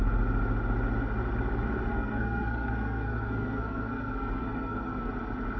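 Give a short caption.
Yamaha Royal Star motorcycle's V4 engine running steadily at cruising speed, with a continuous rush of wind and road noise heard from on the bike.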